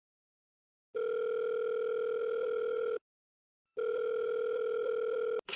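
Telephone ringback tone: the line ringing through in two long steady tones of about two seconds each, with a short gap between them, then a brief blip near the end as the call is picked up.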